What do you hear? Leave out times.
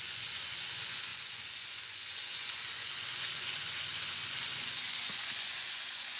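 Shrimp paste (bagoong alamang) sizzling steadily in a hot wok as vinegar is poured in from a packet.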